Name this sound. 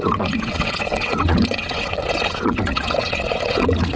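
pouring water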